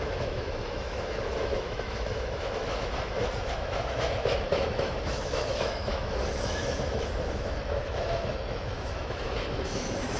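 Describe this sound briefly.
Freight train of covered hopper wagons rolling past, a loud steady rumble and clatter of steel wheels on the rails.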